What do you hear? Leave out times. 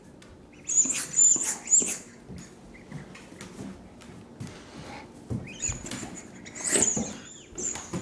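A yellow rubber chicken squeaky dog toy squealing shrilly as a Doberman puppy bites and squeezes it, in several separate bursts of a few squeaks each.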